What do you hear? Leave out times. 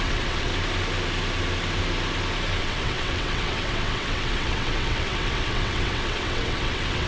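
Nissan Frontier's 4.0-litre V6 idling steadily with the hood open, a constant low hum under an even hiss, left running for the automatic transmission fluid check.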